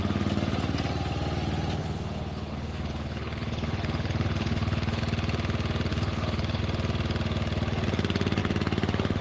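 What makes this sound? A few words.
ride-on mower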